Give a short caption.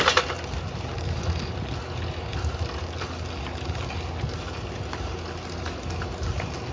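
Wind buffeting the camera's microphone while cycling, over a steady low hum.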